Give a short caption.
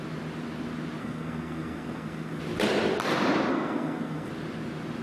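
Softball smacking into a catcher's leather mitt.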